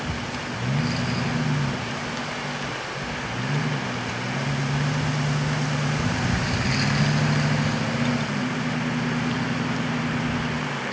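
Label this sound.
truck engine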